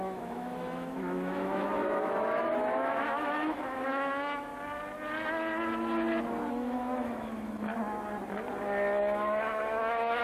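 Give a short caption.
Formula 1 car engine, a McLaren-Honda's 1.5-litre turbocharged V6, running hard as the car passes.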